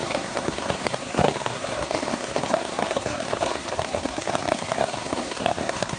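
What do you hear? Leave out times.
Steady rain falling on the forest camp and its plastic tarps: a dense, even patter of close drop hits that does not let up.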